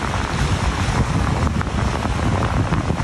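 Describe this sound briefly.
Strong wind buffeting the microphone, over waves surging and splashing against the rocks of a sea wall.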